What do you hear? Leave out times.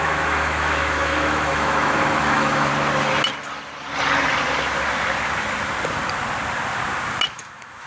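A baseball bat hitting pitched balls.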